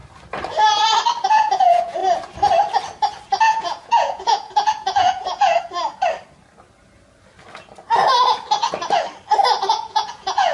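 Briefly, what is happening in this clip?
A baby laughing hard in quick, repeated belly laughs.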